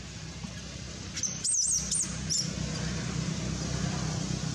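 Baby macaque squealing: a short run of very high-pitched, quickly wavering squeaks about one and a half seconds in, over a steady low background noise.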